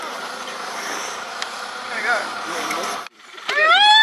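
A steady rushing background noise breaks off abruptly a little after three seconds. Near the end comes a loud, high-pitched animal call that rises in pitch.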